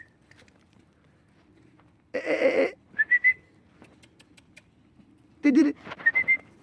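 Three short warbling whistles, the first rising in pitch, with two loud short cries, a little before the second and third whistles.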